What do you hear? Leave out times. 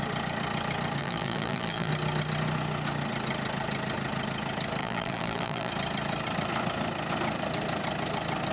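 Farm tractor's engine running with a fast, even beat while its front-end loader lifts the front of a car.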